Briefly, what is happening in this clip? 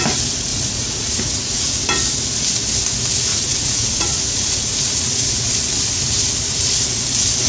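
Chopped red pepper, celery, onion and spinach sizzling steadily in oil in a nonstick skillet as the spinach softens.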